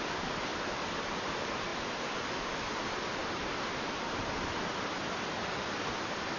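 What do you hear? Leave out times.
River rapids, a steady loud rush of white water.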